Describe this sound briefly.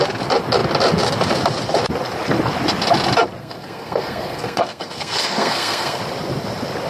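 Wind and sea on the microphone with scattered knocks and clatter as a lobster pot and its rope are handled on a small open boat.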